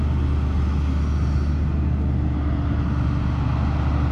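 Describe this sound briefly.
Valtra T202 tractor's six-cylinder diesel engine running steadily as it pulls a seven-furrow reversible plough.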